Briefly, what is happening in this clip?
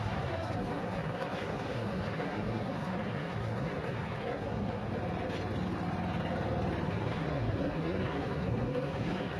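Small engine driving a cassava grinding machine, running steadily.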